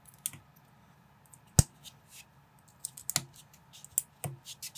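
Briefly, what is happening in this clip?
Plastic LEGO-compatible building bricks being handled and pressed together.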